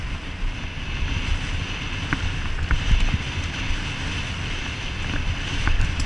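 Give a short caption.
Mountain bike riding fast down a dirt and gravel trail: tyres rolling and crunching, wind buffeting the helmet microphone, and frequent knocks and rattles as the bike goes over bumps.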